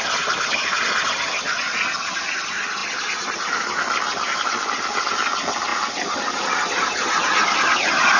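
Plasma torch on a DIY CNC plasma cutter cutting steel plate: a steady hissing arc, getting louder about seven and a half seconds in.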